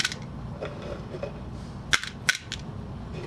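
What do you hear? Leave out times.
Clatter of pallet-wood birdhouse boards being handled on a workbench, with loose screws clinking.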